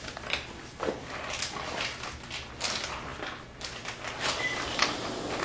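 Kitchen handling sounds: a clear plastic bag being crinkled and opened, with a spatula stirring and scraping in a glass bowl, as a run of short crackles and clicks.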